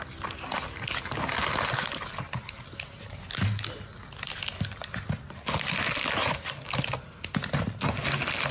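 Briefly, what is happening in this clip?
Plastic-foil instant coffee stick sachets crinkling and rustling as they are handled and pulled out of a cardboard carton, in irregular bursts with a few sharp clicks.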